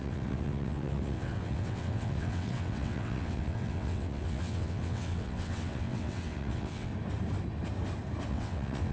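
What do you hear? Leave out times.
Covered hopper cars of a freight train rolling past close by: steel wheels rumbling steadily on the rails, with a continuous clickety-clack over the rail joints.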